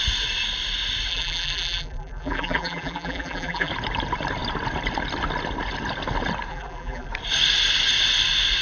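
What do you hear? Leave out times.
Scuba diver breathing through a regulator underwater.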